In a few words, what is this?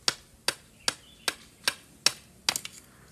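machete chopping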